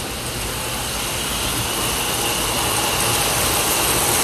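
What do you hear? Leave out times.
Lionel model freight train rolling past on tubular steel three-rail O-gauge track: a steady rumble and clatter of wheels on the rails.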